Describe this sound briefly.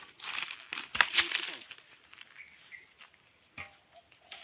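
Steady high-pitched insect drone, with a long-pole harvesting sickle hacking at an oil palm's fronds. There are several sharp chops.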